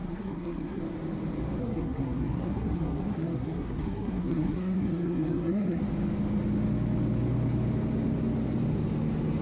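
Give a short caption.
MAN Lion's City Ü (A20) bus heard from inside the cabin at the rear while under way: engine and drive noise, with the engine's pitch shifting up and down.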